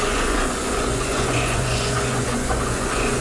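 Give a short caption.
Electric motor of a homemade half-yard cement mixer running the steel drum in reverse through V-belts and pulleys: a steady hum with a mechanical rumble.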